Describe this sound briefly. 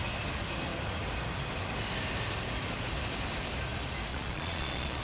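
Freight train cars (tank cars, covered hoppers and boxcars) rolling past, a steady rumble and rattle of steel wheels on the rails.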